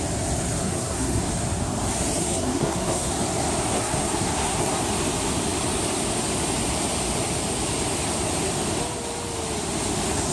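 A fast river rushing through rapids, a loud, steady wash of churning water.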